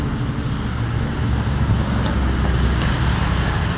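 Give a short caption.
Heavy road traffic.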